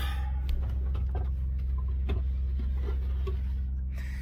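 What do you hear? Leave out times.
A man squeezing into a cramped compartment on a boat.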